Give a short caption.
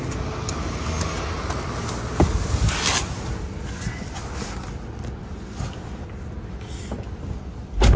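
Low rumble of handling and movement noise with scattered knocks and a rustle.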